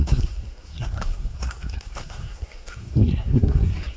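Footsteps tapping and scuffing on bare sloping rock, mixed with heavy low rumbling bursts that come and go.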